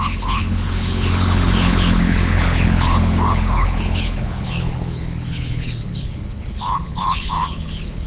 卓蘭鎮第三公墓, Miaoli County - A variety of bird sounds
Birds sound, Next to the grave, A variety of bird sounds, Binaural recordings, Sony PCM D100+ Soundman OKM II